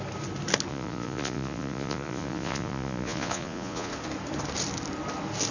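Footsteps crunching on gravel in scattered, irregular clicks, over a steady low hum.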